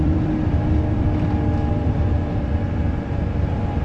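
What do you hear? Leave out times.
Optare Versa single-deck bus driving, heard from inside the passenger saloon.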